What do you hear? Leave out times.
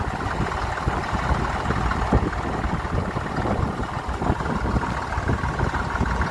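Massey Ferguson 35 diesel tractor engine idling steadily.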